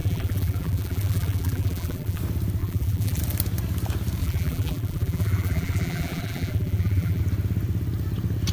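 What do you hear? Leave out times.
Komodo dragons feeding on a goat carcass: scattered faint crunching and tearing clicks as they bite and pull at the meat and bone, over a steady low hum.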